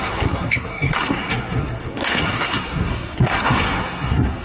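Badminton rackets hitting a shuttlecock in a rally: four sharp hits a little over a second apart, with the players' footwork thudding on the court between them.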